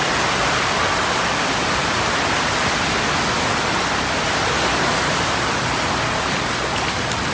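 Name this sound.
floodwater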